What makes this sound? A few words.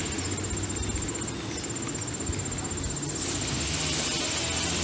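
dog digging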